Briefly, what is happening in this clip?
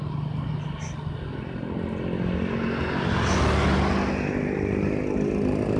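Road traffic passing close by: motor scooters go by one after another over the low, steady running of a diesel truck engine.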